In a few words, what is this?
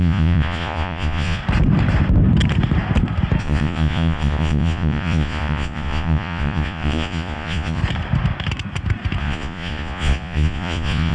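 musket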